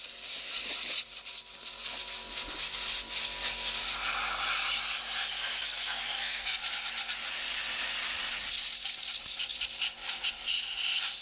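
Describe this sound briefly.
Compressed-air blow gun blasting a loud, hissing stream of air over a mower engine to clear out dirt and grime.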